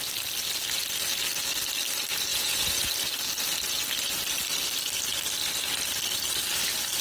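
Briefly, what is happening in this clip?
Marinated chicken pieces sizzling in hot oil in a nonstick frying pan, a steady hiss with scattered crackles: the meat is being seared to seal in its juices before it is braised.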